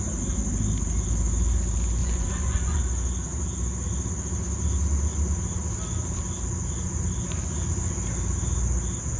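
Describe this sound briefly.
Insects chirring steadily outdoors: a continuous high buzz with a faint, evenly repeating chirp beneath it, over a low uneven rumble.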